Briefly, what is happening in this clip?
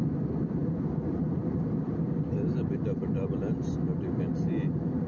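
Steady, low cabin noise of a jet airliner in flight, the engines and airflow heard from a window seat.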